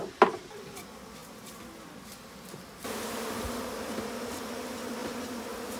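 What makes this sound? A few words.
honeybee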